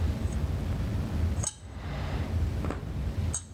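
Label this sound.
saxophone key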